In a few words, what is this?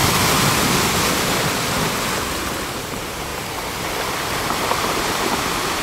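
ocean waves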